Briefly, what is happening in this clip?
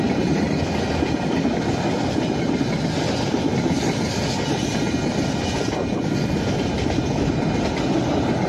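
Container freight train passing close by.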